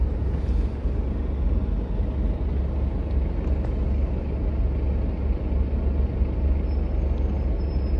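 Steady low rumble inside a car's cabin as it sits in stopped, bumper-to-bumper traffic: the engine idling under the hum of the surrounding traffic.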